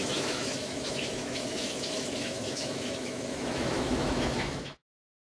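Water running steadily from a shower, an even rushing hiss that cuts off suddenly about five seconds in.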